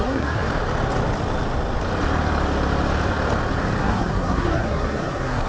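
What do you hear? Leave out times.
Motorcycle riding noise picked up by a clip-on mic: the bike's engine running with tyre and road noise on rough concrete, as a steady low rumble, with a truck's engine close ahead in traffic.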